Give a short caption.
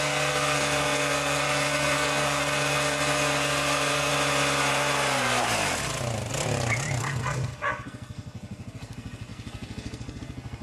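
Dirt bike engine revved hard during a burnout, its rear tyre spinning and smoking on the ground.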